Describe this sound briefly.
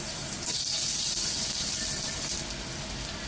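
Chopped garlic and onion sizzling in hot oil in a metal wok, the sizzle swelling in waves.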